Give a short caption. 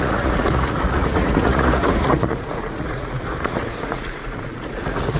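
Mountain bike rolling down a rough, muddy singletrack, with wind rumbling on the camera microphone and scattered knocks and rattles from the bike over bumps.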